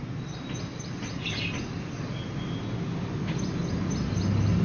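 Birds chirping in short quick runs of high notes, over a low rumble that grows louder through the second half.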